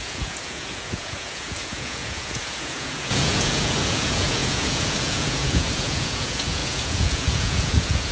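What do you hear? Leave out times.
Heavy rain from an approaching hurricane pouring down and splashing on pavement.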